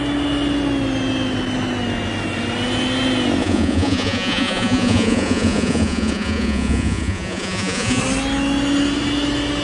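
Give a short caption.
Snow Joe SJ615E 15-amp corded electric snow blower running as its auger throws snow, a steady motor whine whose pitch sags and recovers several times as it pushes into deep snow.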